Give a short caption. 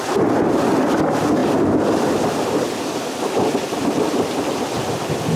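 Steady rain falling on grass and trees during a spring thunderstorm, with rolling thunder.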